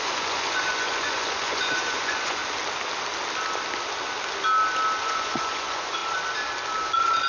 Aglona, Latvia, chimes on Christs Mount
The chimes on The King's Hill of Christ, near Aglona, Latvia
Latgale, Latvija, 30 July 2020